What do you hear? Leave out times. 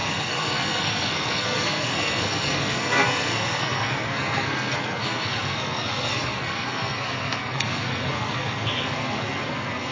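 Steady din of road traffic.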